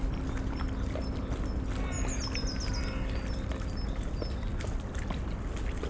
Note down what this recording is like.
Berlin Plänterwald, at the river Spree, place revisited, on an early spring day. During the first minute, the rusty squeeky ferris wheel from the nearby abandoned fun fair can be heard, turning in the wind, also sounds from the power plant and cement factory, they seem to be in operation all the time. (Sony PCM D50, DPA 4060)